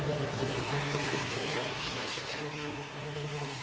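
Several Jr 270 micro sprint car engines racing together on a dirt oval, their overlapping notes rising and falling as the cars accelerate through the turn and pass close by.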